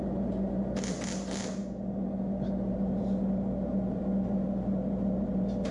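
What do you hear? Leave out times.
MIG welding on perforated steel angle iron.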